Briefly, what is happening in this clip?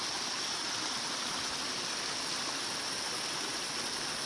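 Small mountain stream spilling over a rock ledge in a short cascade between boulders, a steady rush of water.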